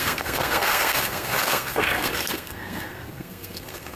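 Paper towel in a gloved hand rubbing and rustling against the oil filter mounting face of a Yanmar YM1820D engine, wiping off old gasket residue so the new filter will seal. The wiping dies away after about two and a half seconds.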